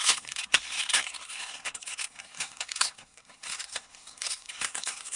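A cardboard chocolate advent calendar being handled by hand: irregular crinkling, crackling and clicking of the packaging as its torn door is worked open and the chocolate is taken out.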